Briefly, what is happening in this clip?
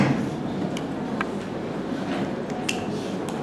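Classroom room noise while students work silently at their desks.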